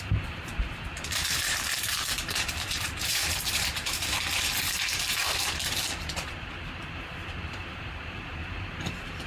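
Wrapper of a pack of trading cards being torn open and crinkled by hand, an irregular crackle lasting about five seconds.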